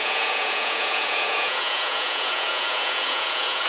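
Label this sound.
motor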